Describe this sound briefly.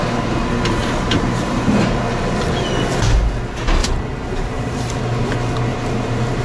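Sandwich-line work at a fast-food counter over a steady hum of kitchen equipment: light clatter of utensils and containers.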